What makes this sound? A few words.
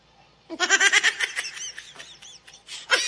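laughter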